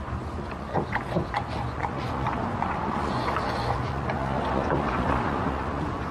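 Pug feeding from a small ceramic bowl: scattered short clicks and smacks of its mouth and tongue against the bowl, the loudest about half a second in and again near the end. Under them runs a steady low rumble.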